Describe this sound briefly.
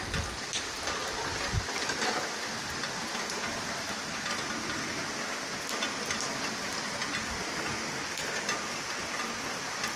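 Steady rain falling on wet paving and concrete, with scattered sharper drop ticks through it.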